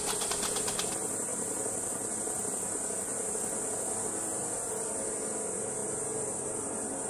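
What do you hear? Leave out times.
Insects chirring: a steady, very high hiss with fast fine ticking.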